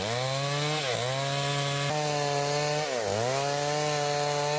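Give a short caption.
Stihl chainsaw ripping lengthwise through timber.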